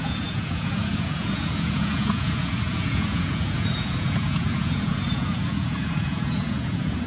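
Steady outdoor street background: a constant low rumble of road traffic under an even hiss, with faint short high chirps here and there.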